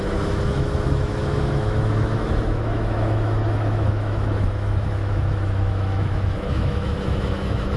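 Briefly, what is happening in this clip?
Yamaha Tracer 900's three-cylinder engine heard from the rider's seat while riding, its pitch rising and falling as the throttle is opened and closed through the bends.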